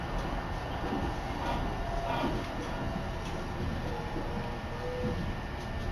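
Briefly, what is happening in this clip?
Electric train running on the rails, heard from inside the carriage, with a steady low hum and track noise.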